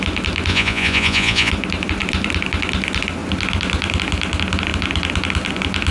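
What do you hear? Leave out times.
KTT Red Wine linear mechanical keyboard switches, stock and lubed, in a KBD67 Lite R2 with a polycarbonate plate, being pressed rapidly over and over.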